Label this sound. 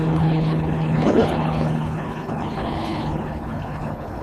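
motor hum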